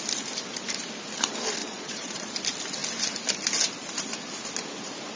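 Black tape being peeled off a printed sticker label strip: a faint run of small crackles and rustles as the adhesive separates, dying away near the end.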